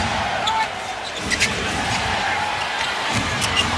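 Arena crowd noise during live basketball play, with a few bounces of the ball on the hardwood court and short sneaker squeaks.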